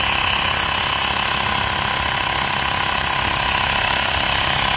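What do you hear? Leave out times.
Xiaomi Mi portable battery-powered air compressor running steadily, pumping air into a motorcycle tyre through its hose.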